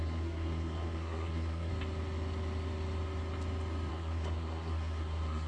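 Cat 304 mini excavator's diesel engine running steadily while it digs, a constant low hum.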